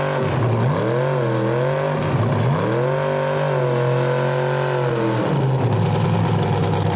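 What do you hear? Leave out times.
Big engines of mega mud trucks running loud at a high idle, revved up and back down several times in short blips, with steady spells between.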